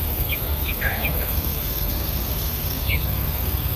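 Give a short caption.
Small woodland birds giving scattered short chirps and quick trills, over a steady high hiss and a low rumble.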